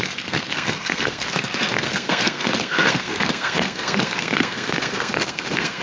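A group of soldiers running in boots on a wet road: many quick, irregular footfalls overlapping one another.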